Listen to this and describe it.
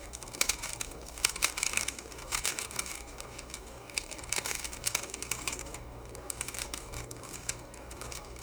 Sound effects > Objects / House appliances
TOYMisc-Blue Snowball Microphone, MCU Rubik's Cube, Playing Nicholas Judy TDC
Playing with a rubik's cube.
Blue-brand, Blue-Snowball, foley, play, rubiks-cube, toy